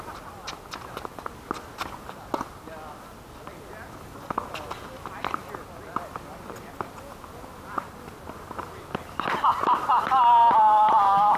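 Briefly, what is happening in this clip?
Tennis rally.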